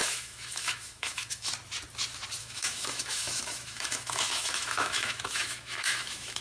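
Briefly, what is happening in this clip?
Paper and card packaging being handled and unfolded: rustling and crinkling with scattered sharp ticks and taps.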